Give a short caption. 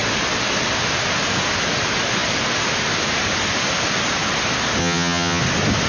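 High-pressure water jets from Tarbela Dam's outlets discharging into the air: a loud, steady rush of water and falling spray.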